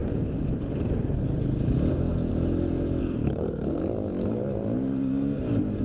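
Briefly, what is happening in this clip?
Off-road dirt bike engine heard on board while riding a trail, revving up and falling back again and again as the rider works the throttle and gears, over steady rushing noise.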